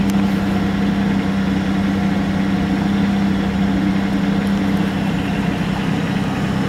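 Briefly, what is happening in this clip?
A steady mechanical hum, one low tone that holds unchanged, with a few faint clicks.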